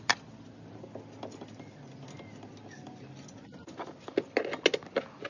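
Hands working on the plastic cowl panel and wiper area under a car's hood: a single sharp click near the start, then a quick run of clicks and knocks in the last two seconds.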